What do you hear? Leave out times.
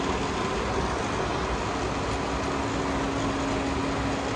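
Correa F2UE universal milling machine running on vertical power feed: a steady hum from the feed drive and gearbox with a constant whine.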